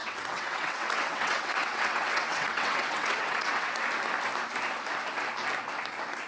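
A group of people applauding: steady clapping that starts just after the beginning and dies away near the end.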